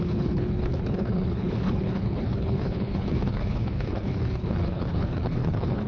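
Lotus Elise engine pulling steadily at speed, its pitch climbing slightly about half a second in, heard from the open cockpit over a dense rush of wind and road noise.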